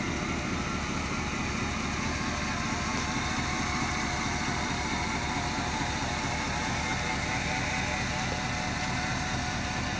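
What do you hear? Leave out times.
C1500 pickup truck's engine idling steadily.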